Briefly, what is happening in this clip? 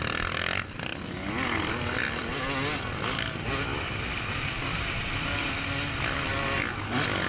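Motocross dirt bike running hard at racing speed, its engine pitch repeatedly rising and falling with throttle and gear changes. Other bikes are close by, and wind rushes over the microphone.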